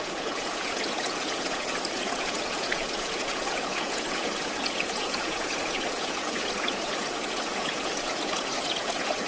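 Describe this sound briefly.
Shallow river water rushing steadily over stones and gravel, an even continuous stream sound.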